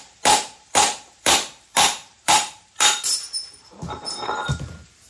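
Hammer blows on a steel punch, about two a second, each with a metallic ring, knocking an old bearing race out of a motorcycle wheel hub. The blows stop about two and a half seconds in, give way to some handling noise, and start again near the end.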